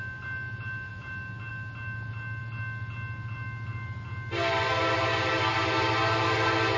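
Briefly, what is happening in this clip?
Norfolk Southern diesel locomotive's air horn sounding the grade-crossing signal as the train approaches: two long blasts, a short one.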